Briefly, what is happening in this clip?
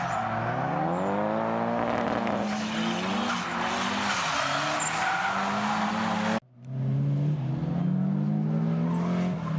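Drift cars sliding on tarmac.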